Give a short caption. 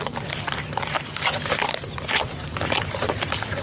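Thick chocolate cake batter being stirred by hand in a bowl: wet squelching and slapping in quick, irregular strokes.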